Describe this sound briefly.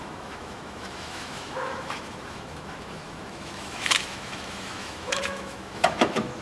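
Metal tool clinks and knocks as the timing-belt tensioner pulley is unbolted with a 14 mm socket and taken off the engine, with a handful of sharp clicks and several short squeaky sounds in between.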